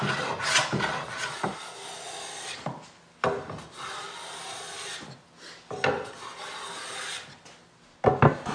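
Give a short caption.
Metal hand plane shaving a glued-up hardwood panel in quick repeated strokes, each a rasping swish of the iron cutting wood. This is the face being re-flattened to take down a slight hump at the glue lines.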